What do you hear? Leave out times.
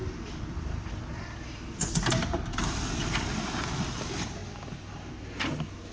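Sterling Digibinder perfect binder running a binding cycle, milling the spine, gluing and clamping the cover onto a book. A steady motor hum carries clicks and knocks.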